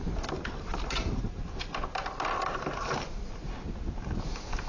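Handling noise of cables and plastic parts in a hard plastic equipment case: a run of irregular clicks, taps and rattles, thickest in a clatter near the middle, as a probe cable is moved and routed.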